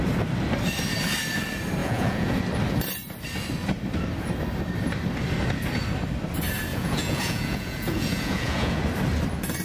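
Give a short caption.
Freight train of covered hoppers and tank cars rolling past: a steady, loud rumble of steel wheels on rail.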